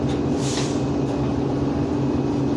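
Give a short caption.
Bus running, heard from inside the passenger cabin: a steady engine and drivetrain hum under road noise.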